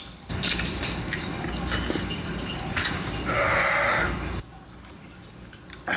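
A man chewing a mouthful of spicy instant noodles and breathing hard against the burn, with a loud open-mouthed exhale about three and a half seconds in. A short voiced groan follows near the end.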